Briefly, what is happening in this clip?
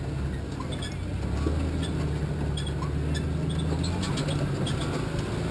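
Solid-axle-swapped Chevrolet S10 Blazer's engine running at low revs as it crawls over rough ground, its note rising and falling with the throttle. Frequent irregular clanks and rattles come from the body and suspension.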